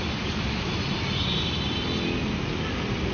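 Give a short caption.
Busy city road traffic: motorcycles, cars and city buses driving past in a steady engine din.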